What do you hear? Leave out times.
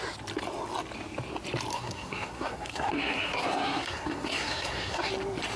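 Eating sounds: chewing and slurping spicy stir-fried webfoot octopus, with many short clicks of metal spoons against steel bowls.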